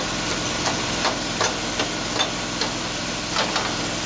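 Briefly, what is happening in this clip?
An engine running steadily.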